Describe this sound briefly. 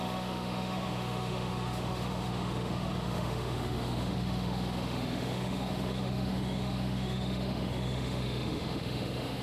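A loaded cargo barge's diesel engine runs steadily under load as it pushes against the strong current through a sluice gate.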